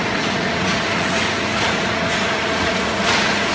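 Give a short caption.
100-ton hydraulic waste-cardboard baler and its chain conveyor running: a steady mechanical hum and whine with occasional light clatters.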